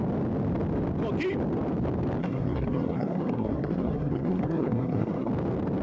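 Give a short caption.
Wind buffeting the camera microphone: a loud, steady rumbling roar, with faint voices in the distance.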